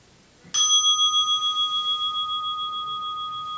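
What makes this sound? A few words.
bell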